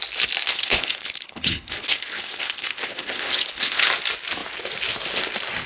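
Plastic bubble wrap crinkling and crackling as it is cut and pulled open by hand, an irregular run of sharp crackles.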